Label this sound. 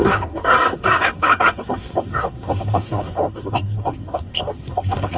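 chicken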